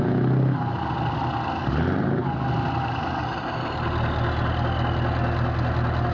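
Heavy truck's diesel engine heard at its twin side-exit exhaust pipes, idling with two short blips of the throttle, near the start and about one and a half seconds in, then settling to a steady idle.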